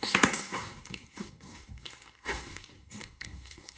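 Slime being squished and worked by hand, making irregular crackly clicks and pops, densest in the first second.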